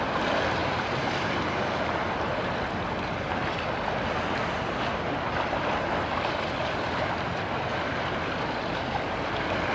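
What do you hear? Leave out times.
Steady rush of water and wind as a container ship passes through the strait, with a faint low steady hum underneath.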